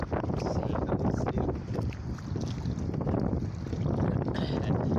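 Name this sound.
wind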